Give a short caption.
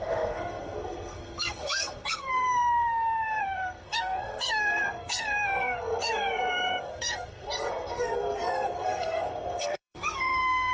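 Pinscher puppy crying.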